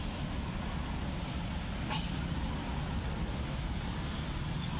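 Steady rumble of road traffic on an adjacent street, with a brief click about two seconds in.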